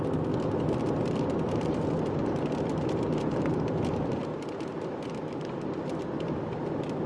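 Steady vehicle cabin noise with a dense patter of raindrops ticking on the windshield and roof; it eases slightly about four seconds in.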